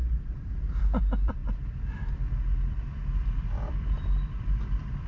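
Low, steady rumble of a Land Rover off-road truck's engine at idle, with a few short knocks about a second in.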